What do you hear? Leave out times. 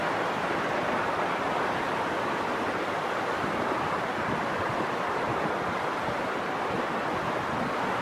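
Steady rushing of Haslam Creek's water below, mixed with traffic on the road and highway. The traffic noise swells a few times.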